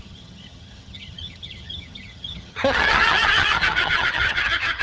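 Men bursting into loud laughter together about three seconds in, after a quiet pause.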